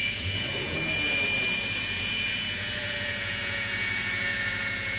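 Handheld angle grinder cutting through a motorcycle's metal handlebar clamp: a steady high whine from the spinning disc over the hiss of grinding metal.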